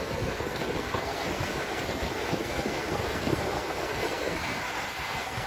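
Steady rush of a shallow mountain river running over stones, under a low, uneven rumble.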